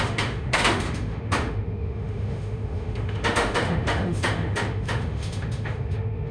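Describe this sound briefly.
Wire-mesh cage doors and a wire animal carrier rattling and clanking, in a scattered series of sharp metallic knocks and clatters.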